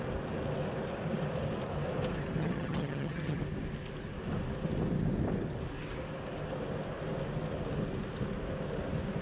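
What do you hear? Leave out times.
A bicycle riding along city streets, heard from a camera on the bike.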